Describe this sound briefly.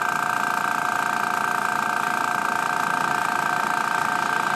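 Small airbrush mini compressor running steadily with an even whine, refilling the air tank after it was drained, the pressure climbing from about 40 to past 50 psi.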